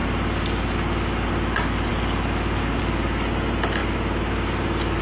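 A steady low background hum with a few brief faint clicks.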